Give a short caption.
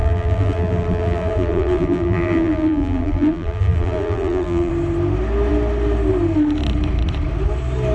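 Skid steer loader engine running, heard from inside the open operator's cage.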